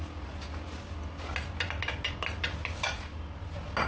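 Diced onion tipped from a ceramic plate into a stainless steel pan: a quick run of clinks and taps as the plate is knocked against the pan, then a single louder knock near the end.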